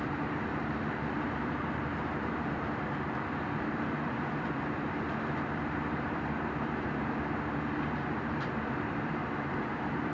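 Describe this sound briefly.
Steady airliner cabin noise in cruise: a constant rush of air with a low engine hum.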